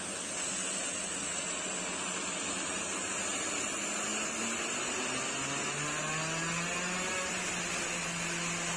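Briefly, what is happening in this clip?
Twin-turboprop commuter plane's engines powering up for takeoff.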